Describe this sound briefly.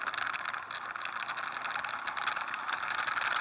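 Motorcycle riding at speed, heard from a camera mounted at its instrument cluster.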